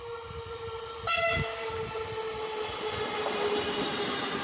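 Coupled SNCF TER 2N double-deck electric multiple units running into the station: a short horn blast about a second in over a steady electric whine that sinks slightly in pitch, then rolling noise building as the carriages come alongside.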